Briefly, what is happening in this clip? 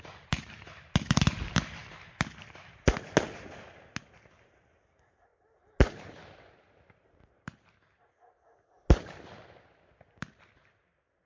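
Argento Saphir category F2 firework battery firing.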